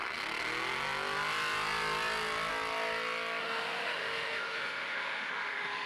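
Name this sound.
race car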